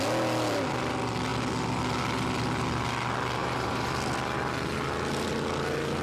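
V8 engine of a Grand Prix class racing boat running flat out, its revs briefly rising and falling about half a second in.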